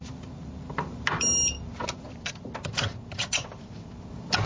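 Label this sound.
bike shock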